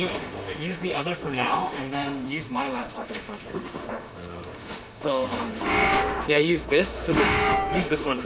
University of Colorado Boulder, UMC Glennmiller Ballroom - VSA Tet Show Rehearsal